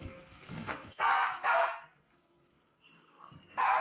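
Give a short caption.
Dog barking excitedly in short, sharp barks, mostly in quick pairs, about a dozen in all, with light clicks and scuffles between them.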